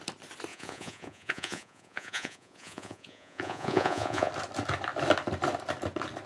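Paper pages of a hardcover book being leafed through and handled: rustling and crinkling with a few soft clicks, denser and louder in the second half.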